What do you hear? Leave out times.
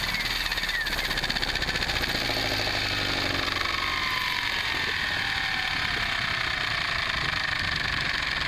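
Align T-Rex 700E electric RC helicopter spooling down.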